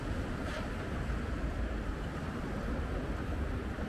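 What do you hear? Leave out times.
Steady low rumble of a vehicle in motion.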